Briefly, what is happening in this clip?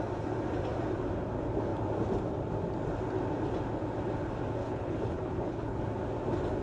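Keihan Ishiyama Sakamoto Line high-floor tram running at speed, heard from inside the cab: a steady rumble of wheels on the rails, with a few faint clicks from rail joints.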